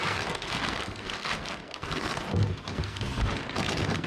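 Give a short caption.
Crumpled brown kraft packing paper crinkling and rustling steadily as it is pulled out of a cardboard shipping box.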